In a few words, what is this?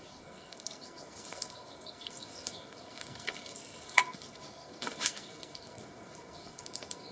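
shishi-odoshi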